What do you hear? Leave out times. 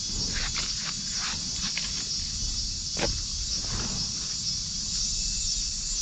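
Steady high buzz of an insect chorus in the forest.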